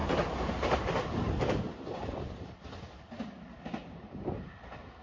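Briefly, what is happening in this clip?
Electric commuter train pulling away from the platform, wheels clacking over the rail joints.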